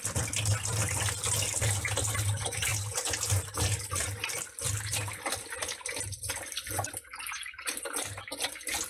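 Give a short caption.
Grey liquid pouring out of the cells of an upturned lead-acid car battery into a plastic trash can.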